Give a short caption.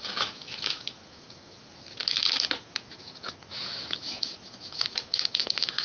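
Dry granules rubbed between fingertips and sprinkled onto a mound of flour.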